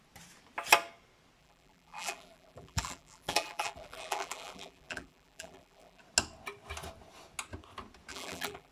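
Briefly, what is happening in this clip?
Scattered clicks, scrapes and rubbing of plastic and cable as a replacement power-button switch for a Dell Optiplex 790 is pushed into place and its lead handled inside the metal case.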